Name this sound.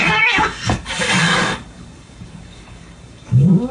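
cat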